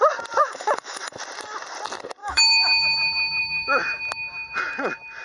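Voices crying out in short exclamations. About two seconds in, a steady bell-like ring starts suddenly under them and holds for about three seconds, with a low rumble beneath it.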